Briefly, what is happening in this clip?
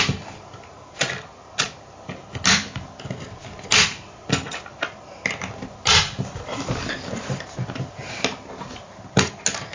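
K'nex plastic connectors and rods clicking and snapping together as a model is assembled, with knocks of parts set down on a wooden tabletop.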